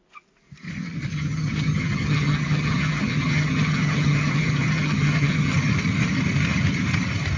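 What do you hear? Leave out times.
Hand ice auger cutting through lake ice.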